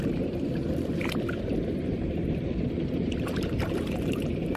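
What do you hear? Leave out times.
Steady low wind rumble on the microphone, with scattered light splashes and clicks of hands working in shallow water.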